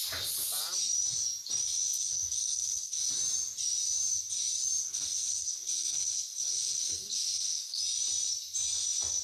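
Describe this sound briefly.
Loud, continuous swiftlet chirping and twittering, the lure calls played through a swiftlet house's loudspeakers.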